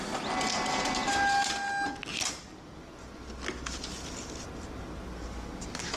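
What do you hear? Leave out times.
Konica Minolta Bizhub C253 colour copier and finisher printing and delivering a sheet to the exit tray.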